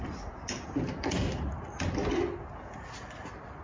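A shed door being pushed shut and latched: a few knocks and clunks, the sharpest just over a second in.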